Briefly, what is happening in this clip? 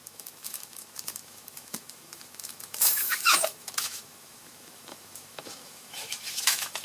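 Thin clear plastic film crinkling and rustling in irregular bursts as it is handled and pulled off a flexible plastic sheet magnifier.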